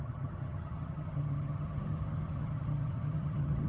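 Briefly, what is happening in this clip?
Bus engine and road noise heard from inside the cabin.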